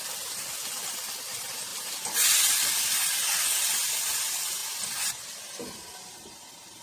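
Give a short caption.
Pork steaks sizzling in a hot frying pan, the hiss swelling louder several times, with a few sharp clicks.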